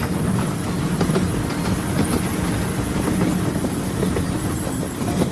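Wulai sightseeing trolley, a small narrow-gauge tourist train, running along its track: a steady rolling rumble of wheels on rail with occasional short clicks.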